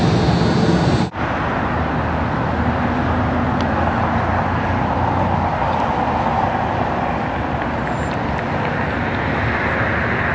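Steady outdoor noise of road traffic and wind. It breaks off abruptly twice where the footage is cut.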